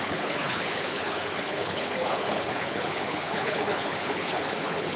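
Water running and bubbling steadily in live-fish tanks, a continuous splashing hiss.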